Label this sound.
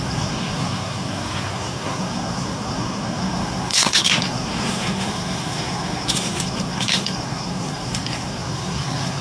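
pebbles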